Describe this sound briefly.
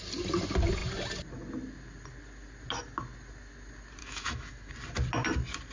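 Stone pestle pounding in a stone mortar.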